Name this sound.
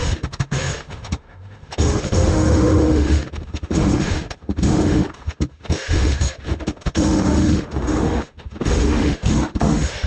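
jackhammer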